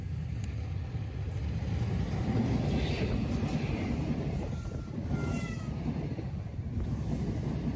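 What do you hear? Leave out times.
A High Speed Train with Class 43 diesel power cars approaches and passes, its engine and wheels on the rails making a heavy rumble.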